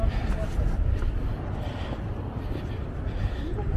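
Wind rumbling on the microphone under faint, indistinct voices of a crowd of people.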